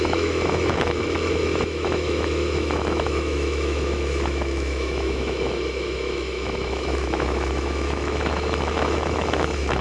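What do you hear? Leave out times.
Motorcycle engine running under way along a road.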